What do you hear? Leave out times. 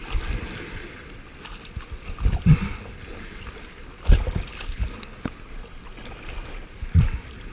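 Choppy sea water sloshing and slapping against a camera held at the surface.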